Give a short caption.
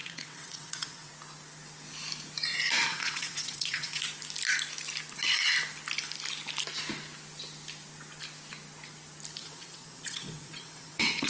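Metal spoon clinking and scraping against a ceramic bowl as someone eats, with quiet chewing between. There are scattered sharp clinks.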